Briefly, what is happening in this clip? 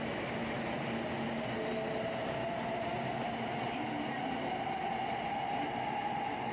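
JR Kyushu 800 Series Shinkansen pulling out of the station and accelerating away.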